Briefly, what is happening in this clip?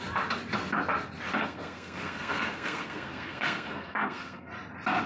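Woodworking in a furniture workshop: irregular sharp knocks and taps on wood.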